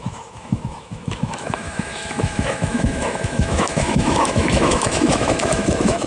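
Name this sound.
horse hooves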